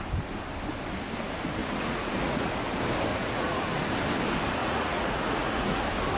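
Sea surf washing against the rocks below, a steady rushing that grows a little louder, mixed with wind.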